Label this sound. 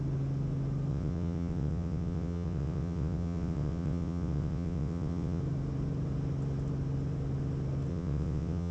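helicopter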